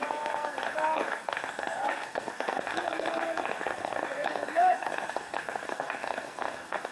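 Indistinct voices of people talking and calling at a distance, with no clear words, over a scatter of small clicks.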